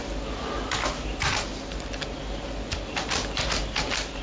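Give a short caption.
Computer keyboard typing: irregular runs of key clicks with short pauses between words, over a low steady hum.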